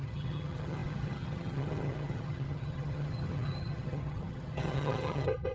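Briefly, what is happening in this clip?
Motorcycle horn beeps over a scooter running on the move with wind and road rumble.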